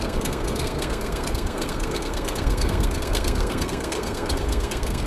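Bicycle's rear freewheel hub ticking rapidly as the rider coasts without pedalling, over a low rumble of wind and road noise.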